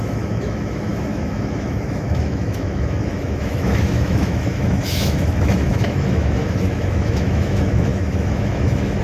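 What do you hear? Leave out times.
Steady rumble of a road vehicle driving at speed, tyre and engine noise.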